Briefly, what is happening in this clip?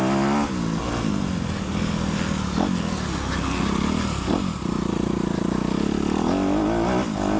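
Dirt bike engine running under load, its pitch climbing and dropping again and again as the throttle is opened and shut and the gears change.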